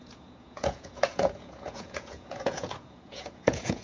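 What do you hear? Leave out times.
Computer keyboard being typed on.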